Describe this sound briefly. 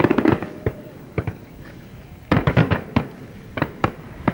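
Fireworks display.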